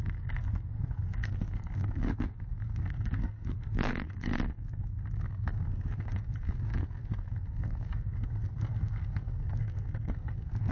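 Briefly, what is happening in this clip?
Steady low rumble of riding up a cobblestone road.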